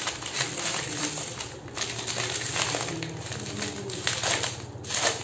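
Bubble-wrap packet crinkling and crackling as it is handled and turned over, with the metal bangles inside clinking lightly against each other. The crackle dips briefly twice.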